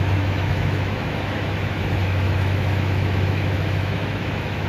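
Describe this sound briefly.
Floodwater rushing through a flooded street.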